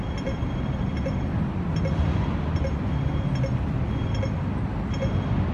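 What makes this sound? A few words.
crossing signal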